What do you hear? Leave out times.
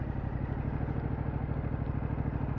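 Motor vehicle engine and road noise while travelling.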